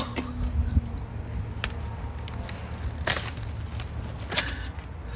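Pruning shears snipping through kohlrabi leaf stalks: a handful of short, sharp cuts spread out, the loudest about three and four and a half seconds in.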